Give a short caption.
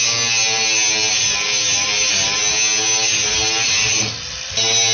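Angle grinder running steadily, its cutting disc held against the steel cage bars of a plastic chemical tote, with a high whine and a hiss that waver a little in pitch under load.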